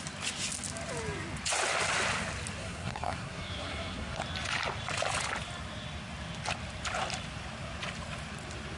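Cast net hitting the pond surface with one loud splash about one and a half seconds in, followed by a few smaller splashes as it settles and sinks. A steady low rumble runs underneath.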